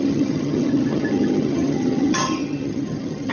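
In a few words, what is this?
pot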